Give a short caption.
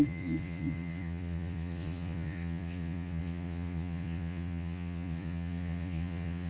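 Coucal calling a run of about six deep, evenly spaced hoots.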